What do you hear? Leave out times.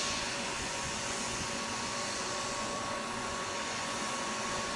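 Airbus A321neo's turbofan engines running at taxi power: a steady jet whine over a rushing hiss.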